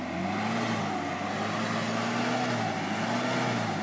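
Toyota 4x4 engine revving hard under load as it churns through a muddy rut, its pitch rising and falling again and again.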